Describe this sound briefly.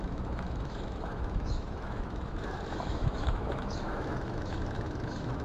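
Mountain bike rolling over paving and concrete and onto gravel, heard from a chest-mounted camera: a steady rolling noise.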